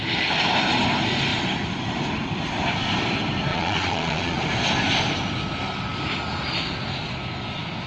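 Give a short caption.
Jet airliner engines across the airfield: a steady engine whine from a Bombardier CRJ-1000 on the runway.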